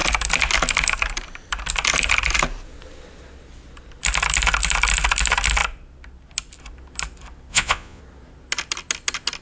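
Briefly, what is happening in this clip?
Typing on a Bastron MK75 mechanical keyboard with clicky Kai Hong blue switches, a Chinese clone of Cherry MX Blue: loud, clicky key presses.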